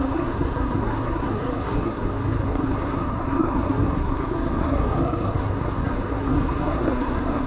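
2022 Kawasaki KLR 650's single-cylinder engine, fitted with a Lexx slip-on exhaust, running at a steady pace while the bike is ridden, with no revving up or down.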